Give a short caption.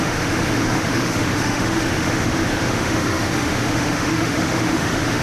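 Steady cabin noise of a Boeing 787-9 airliner taxiing, its engines at idle: a constant rumble with a steady hum, and a few faint clicks.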